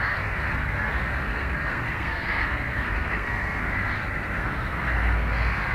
berlin, alt-heiligensee: nieder neuendorfer see (havel) - the city, the country & me: canada geese
canada geese at lake nieder neuendorfer see (a part of the havel river)
the city, the country & me: march 17, 2012
Berlin, Germany, 17 March 2012, 21:51